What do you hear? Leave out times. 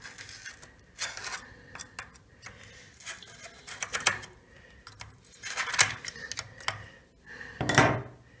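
Bicycle multi-speed freewheel turned by hand, its ratchet and steel sprockets giving irregular bursts of metallic clicking and clinking.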